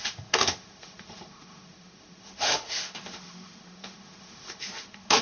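Rotary cutter cutting through cotton fabric on a cutting mat, with pieces and a plastic ruler handled: a few short, separate crisp sounds, near the start, around two and a half seconds in and again near the end, over a faint steady hum.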